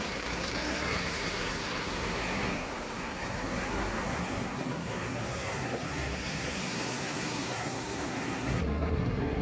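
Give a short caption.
Volvo B7RLE single-deck bus standing with its engine running, giving off a thin, high screeching over the steady running noise.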